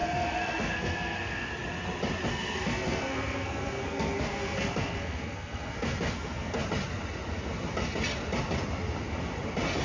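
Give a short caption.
JR East E259 series Narita Express electric train pulling out and accelerating.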